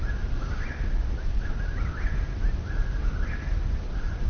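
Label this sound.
whip-poor-will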